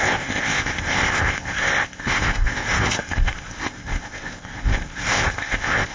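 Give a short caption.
Footsteps and the rustling of plants and clothing as a person walks along a trail through tall undergrowth, in uneven, irregular bursts.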